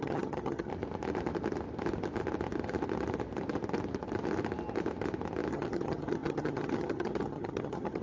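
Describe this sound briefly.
Fireworks display in full barrage.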